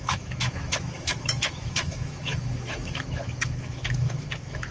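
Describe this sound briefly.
A person eating with chopsticks: close-up chewing with many small, irregular clicks of the chopsticks against a plate.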